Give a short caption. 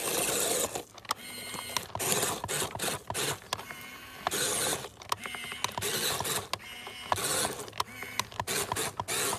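Small geared motor of a cardboard toy ambulance running as it drives over gravel, a busy clatter of ratcheting gear clicks and crunching grit.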